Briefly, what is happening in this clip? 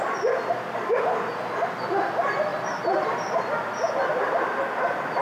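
Many dogs in a shelter's kennels barking at one another, with short, irregular barks and yips at different pitches that overlap.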